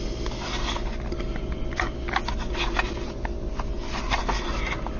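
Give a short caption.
Hands handling a plastic remote control, with rubbing and rustling throughout and a handful of sharp, spaced-out clicks.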